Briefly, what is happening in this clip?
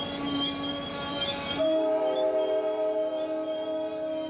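MBTA commuter train led by an F40PH diesel locomotive, sounding its multi-note air horn: one long blast.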